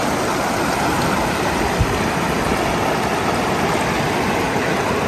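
River water rushing steadily over rocks, with a brief low thump about two seconds in.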